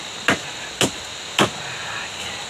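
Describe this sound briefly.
Nails being hammered into birch logs.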